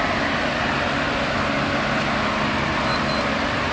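Steady low hum and hiss of background room noise, with no distinct events.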